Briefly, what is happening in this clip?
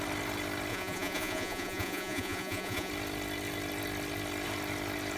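Small aquarium pump humming steadily, with water bubbling and churning at the surface of a goldfish bowl.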